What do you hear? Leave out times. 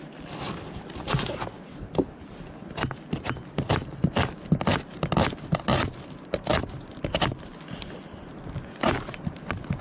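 Kitchen knife chopping a red onion on a plastic cutting board: a run of sharp, irregular knocks, some coming in quick clusters.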